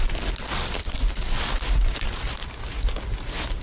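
Packing material crinkling and rustling as hands rummage in a cardboard box, with many small irregular crackles and clicks.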